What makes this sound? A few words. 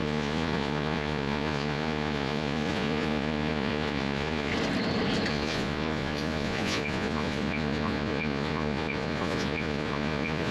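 truck engine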